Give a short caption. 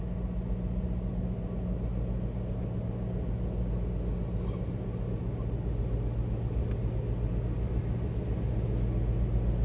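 Class 60 diesel locomotive's Mirrlees engine running as it hauls a freight train, a steady low drone growing gradually louder as it approaches.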